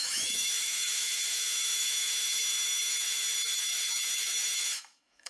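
Makita TD149D 18V cordless impact driver running free with no load: the motor spins up with a rising whine and holds a steady high whine for about five seconds. It stops sharply, gives a short blip, then spins up again near the end.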